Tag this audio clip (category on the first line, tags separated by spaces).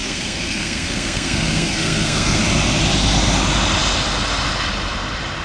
Sound effects > Vehicles
bus transportation vehicle